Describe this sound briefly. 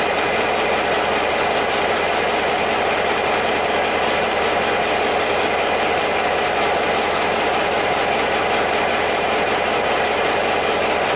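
A stationary train's engine idling steadily.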